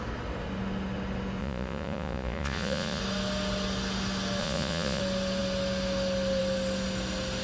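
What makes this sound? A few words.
forklift hydraulics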